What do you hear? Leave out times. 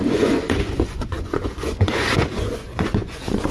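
Cardboard box being handled and torn open: tape tearing, flaps crinkling and scraping.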